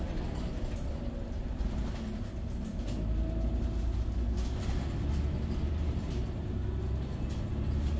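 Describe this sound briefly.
Interior ride noise of a Scania OmniCity city bus underway: a steady low rumble of engine and road, with a faint whine that rises and falls and occasional rattles and knocks from the body and fittings.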